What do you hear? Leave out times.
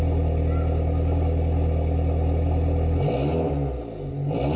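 Exhaust of a 2006 Saab 9-3 Aero's turbocharged 2.0-litre four-cylinder, with the rear muffler deleted.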